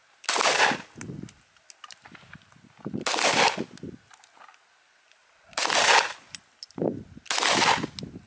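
Firearm shots at a shooting range, heard as four loud blasts spaced about two and a half seconds apart.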